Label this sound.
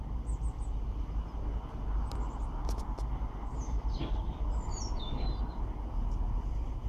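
bird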